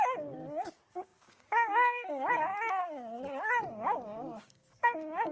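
A dog making long, wavering, howl-like growls in three stretches, the pitch rising and falling throughout, with short breaks about a second in and just before five seconds.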